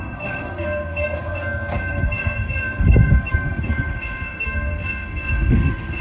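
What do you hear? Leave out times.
Railroad crossing bell ringing steadily while the gate arms lower, with a few dull thumps.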